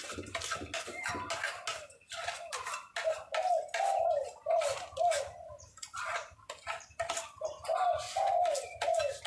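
A dove cooing in runs of short, arched notes repeated about twice a second, over the crackle and rustle of stiff cement-sack paper being handled and creased on a wooden block.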